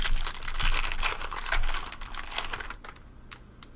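Foil wrapper of a trading-card pack torn open and crinkled by hand for about three seconds, then it drops to a few light clicks.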